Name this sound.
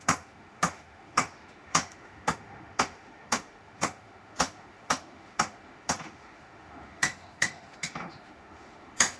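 hammer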